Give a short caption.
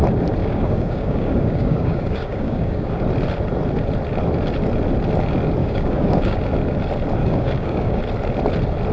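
Wind buffeting the microphone of a camera on a moving bicycle, with road and tyre rumble underneath.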